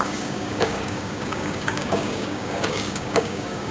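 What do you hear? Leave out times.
Wooden spatula stirring a thick, thickening milk and cornflour pudding mixture in a nonstick pan: irregular light clicks and soft scrapes.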